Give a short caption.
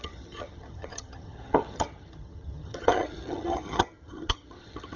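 Irregular light metallic clicks, taps and scrapes of a screwdriver working inside a refrigerator compressor's steel housing, as the motor's wire plug is pushed onto the compressor's electrical terminal.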